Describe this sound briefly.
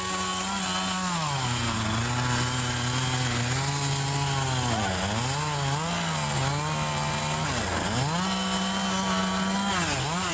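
Gas chainsaw cutting into the trunk of a large pine tree.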